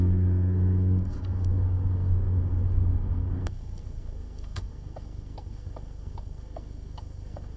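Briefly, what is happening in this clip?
2017 Ford Focus ST's turbocharged four-cylinder running through a CNT Racing cat-back exhaust, heard from inside the cabin with the windows up while the car drives and shifts through gears.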